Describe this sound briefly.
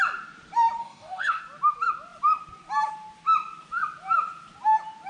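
Gibbons singing: a fast run of whooping hoots that rise and fall in pitch, several voices overlapping.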